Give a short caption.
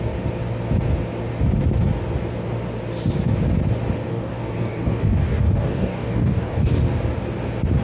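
Steady machine hum, of the kind a fan or air conditioning makes, under irregular low rumbling noise.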